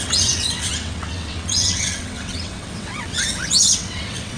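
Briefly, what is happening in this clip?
Many birds chirping and calling at once, short high chirps and whistles scattered throughout, over a steady low hum.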